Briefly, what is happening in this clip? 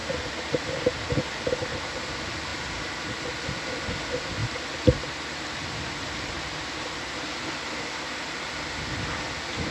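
Steady, quiet equipment hum and hiss of a control room.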